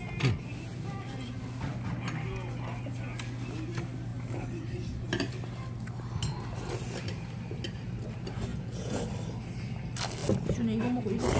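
Metal chopsticks and spoons clinking and scraping against stainless-steel bowls as noodles are eaten, in scattered short clicks over a steady low hum. Quiet voices come in near the end.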